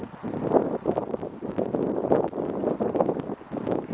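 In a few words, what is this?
wind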